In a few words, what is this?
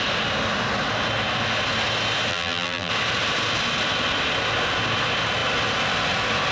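jet airliner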